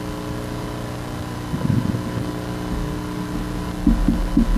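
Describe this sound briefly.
Steady electrical hum from the audio system.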